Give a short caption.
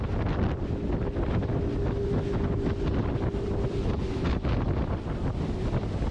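Motorboat running at speed on open water: a steady, noisy rush of engine, hull and water, with heavy wind buffeting the microphone.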